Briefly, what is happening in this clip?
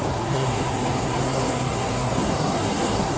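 A steady low machine hum held at one pitch under an even rushing noise.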